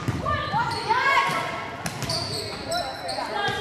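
Volleyball players shouting short calls during a live rally in a gymnasium, with ball contacts and knocks echoing around the hall.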